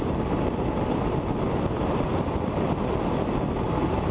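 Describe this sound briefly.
Bass boat running fast across open water: a steady, loud rush of wind on the microphone mixed with the boat's motor and hull on the water.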